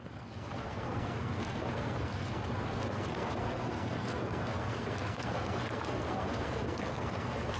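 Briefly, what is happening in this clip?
Lakeshore ambience: wind on the microphone over small waves lapping at the shore, with a steady low hum underneath and scattered faint ticks.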